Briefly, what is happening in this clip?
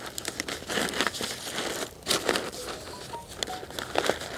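Plastic pasta bag crinkling as it is handled.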